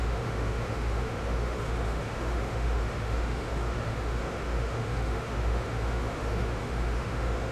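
Steady low hum and hiss of background room noise, with no distinct sound events.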